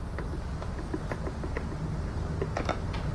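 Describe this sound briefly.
Screwdriver turning screws into the plastic base housing of a Philips PerfectCare Aqua steam generator iron: a run of small irregular clicks and ticks.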